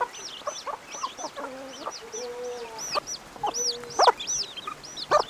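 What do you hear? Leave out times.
A flock of domestic chickens clucking while they peck at scattered grain, with young chicks peeping constantly in high, rapid notes.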